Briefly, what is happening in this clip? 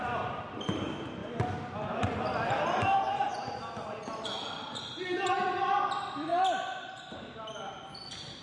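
A basketball bouncing on a wooden gym floor during play, with players' voices calling out, echoing in a large indoor sports hall.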